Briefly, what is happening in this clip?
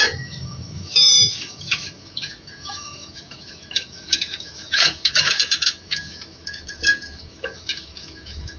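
A spanner and metal engine parts clicking and clinking irregularly as the fuel injection lines and injectors are fitted on a Nissan Diesel V8 engine that is not running.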